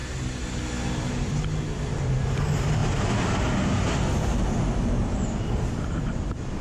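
Road traffic: motor vehicle engines running, with one vehicle passing close by, loudest about three and a half seconds in.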